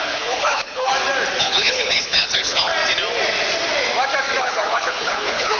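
A crowd of onlookers talking and calling out over one another, many voices overlapping with no single clear speaker.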